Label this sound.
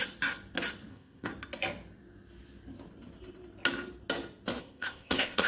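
spoon on pan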